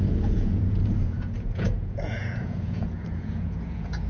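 Slant Six engine of a 1979 Dodge D100 idling steadily, ticking away like a sewing machine. A few light clicks sound over it.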